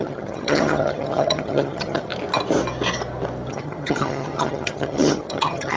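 Close-up eating sounds: a person chewing a mouthful of spicy rice noodle soup, while a metal spoon repeatedly clinks and scrapes against a ceramic bowl. A few louder mouth sounds stand out, about half a second in and near the end.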